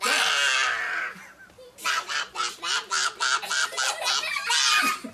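A toddler's loud high-pitched squeal, then a run of quick rhythmic laughs, about four a second, and another squeal near the end.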